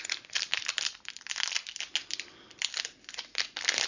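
Plastic packaging crinkling and crackling in irregular bursts as a power cable and plug adapter are unwrapped by hand, with a quieter stretch a little past the middle.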